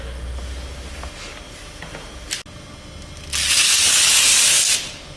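A sheet of paper being handled: a harsh paper rustle about three seconds in, lasting about a second and a half. There is a faint click shortly before it and another near the end.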